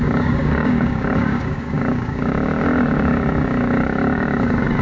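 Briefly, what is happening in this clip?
Dirt bike engine running while it is ridden over a rocky off-road track, heard from on the bike.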